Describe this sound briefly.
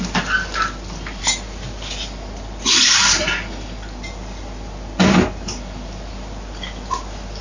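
Old cut flowers dumped into a kitchen pedal bin: a thump.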